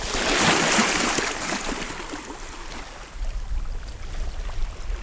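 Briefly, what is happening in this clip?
Seawater trickling and lapping among wet rocks at low tide.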